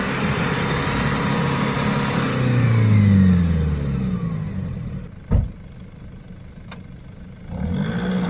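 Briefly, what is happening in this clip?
Lifted Nissan Patrol Y61's diesel engine revving up and dropping back again and again as it drives through mud and reeds.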